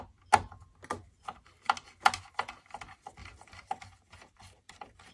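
Screwdriver working two small screws out of a Keurig coffee maker's plastic top housing: a string of irregular light clicks and scrapes, several a second.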